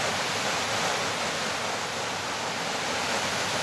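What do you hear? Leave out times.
Waterfall in full flow pouring over a weir, a steady, loud rush of falling water.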